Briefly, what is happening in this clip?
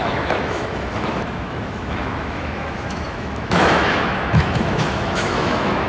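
Figure skates gliding and stroking on rink ice.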